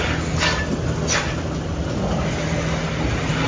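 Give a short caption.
Steady low hum of dairy parlour machinery under irregular close-up rubbing and swishing noises from hands and clothing at work.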